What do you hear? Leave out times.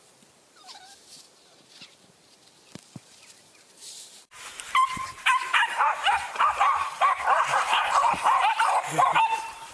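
Westie puppies barking and yipping excitedly in quick, repeated short calls while bounding through deep snow.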